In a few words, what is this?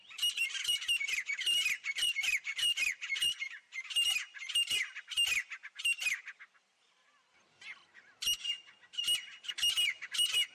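francolin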